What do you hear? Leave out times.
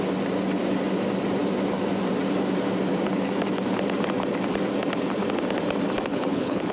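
A small motor vehicle travelling along a gravel road: tyres crackling over loose gravel under a continuous rushing noise.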